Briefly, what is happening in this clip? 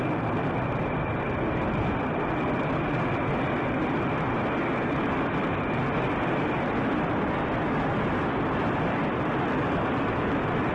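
A Moscow Metro 'Moskva-2019' train pulling out of the station and running past: a loud, steady rumble of wheels and running gear.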